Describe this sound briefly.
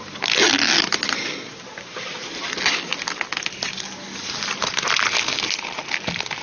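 Plastic packaging crinkling and tearing as the e-reader's retail box is unwrapped by hand: irregular crackles throughout.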